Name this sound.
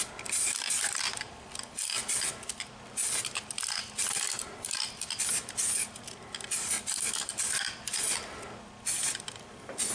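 spray can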